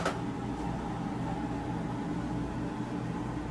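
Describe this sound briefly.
Steady mechanical hum and fan-like rush of kitchen equipment.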